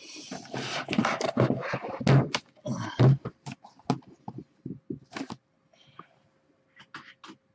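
Shrink-wrapped cardboard boxes of trading cards being lifted, slid and restacked on a desk: the boxes scrape and rustle, then two heavy thumps about two and three seconds in as a box is set down, followed by lighter knocks and taps.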